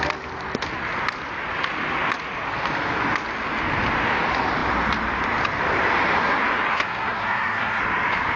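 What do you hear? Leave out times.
Inline skate wheels rolling fast over rough pavement: a steady rushing hiss with clicks at the paving joints.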